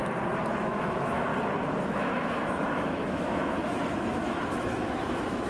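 Jet engines of a Blue Angels F/A-18 Hornet formation flying past: a steady, loud rushing jet noise with faint tones running through it.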